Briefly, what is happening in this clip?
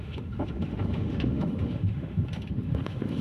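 Sea water slapping against the hull of a small wooden fishing boat, with wind on the microphone and scattered knocks and clicks from the boat.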